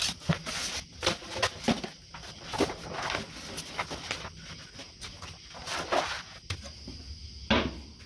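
Large rolled paper pattern rustling and crackling as it is unrolled and handled, in irregular bursts with one sharper crackle about seven and a half seconds in.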